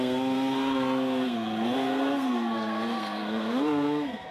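Dirt bike engine revving high under load on a rocky hill climb. The revs hold steady, sag a little about two seconds in, then swell, drop sharply and climb again near the end.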